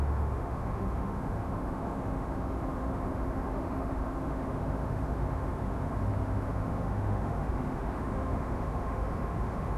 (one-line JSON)
{"title": "Wilsonova, Maribor, Slovenia - corners for one minute", "date": "2012-08-20 19:13:00", "description": "one minute for this corner: Wilsonova 13", "latitude": "46.56", "longitude": "15.66", "altitude": "263", "timezone": "Europe/Ljubljana"}